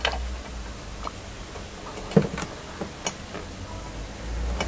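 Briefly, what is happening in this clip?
A few faint clicks and taps of the aluminium parallel fence being handled against the metal base of a Proxxon TBS 12 drill press, with a faint low hum underneath.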